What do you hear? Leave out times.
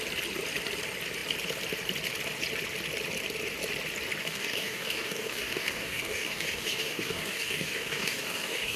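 Water trickling steadily in a roadside irrigation ditch, an even, unbroken sound.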